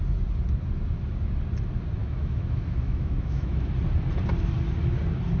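Steady low rumble of a car's cabin while driving: engine and tyre noise from the road.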